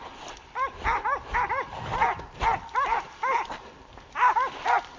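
Hunting dogs barking in quick runs of high yelps, about three or four a second, with short breaks between the runs.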